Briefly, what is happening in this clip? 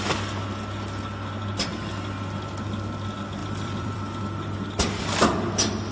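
Snack packaging machine running with a steady low hum and a faint high whine, overlaid by clusters of sharp clicks and crinkles from the plastic snack packets.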